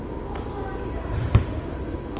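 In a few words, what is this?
basketball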